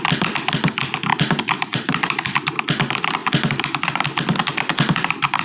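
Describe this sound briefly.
Typing on a NextTime75 (LǎoXuē75) mechanical keyboard with MMD Panda switches and Olivia-style keycaps: a fast, steady stream of keystrokes.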